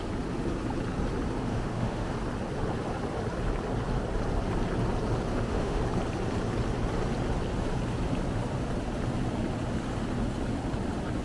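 Mountain stream rushing steadily between boulders, pouring over a short drop into a pool, a little quieter near the end.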